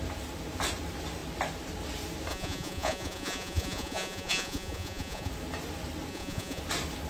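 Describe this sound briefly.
Plastic spatula tapping and scraping against a metal pot while breaking up ground beef as it starts to brown. The taps come at irregular intervals.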